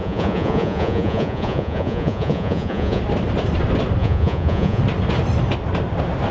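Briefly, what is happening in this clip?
Durango & Silverton narrow-gauge steam train's cars rolling along the track, heard from aboard an open car: a steady rumble with wheels clicking over the rail joints.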